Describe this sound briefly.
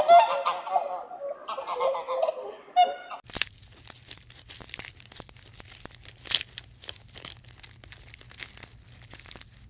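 Animal calls.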